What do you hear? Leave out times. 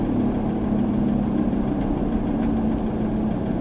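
Car engine and road noise heard inside the cabin while driving.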